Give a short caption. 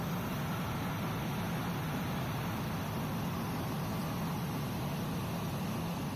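Airliner cabin noise: a steady, loud rumble of jet engines and rushing air.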